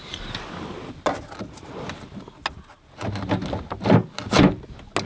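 Handling noise inside a car cabin as a cord is pulled and worked against the interior trim: quiet rustling with a couple of small clicks, then several louder knocks and thumps in the last two seconds or so.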